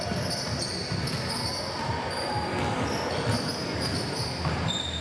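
Basketball game sounds on an indoor court: the ball bouncing, with many short, high squeaks of players' shoes on the floor.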